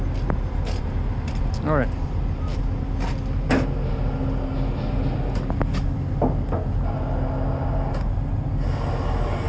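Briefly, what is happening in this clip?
Kenworth semi truck's diesel engine idling steadily with the PTO engaged, driving the hydraulic pump for the lowboy trailer's gooseneck.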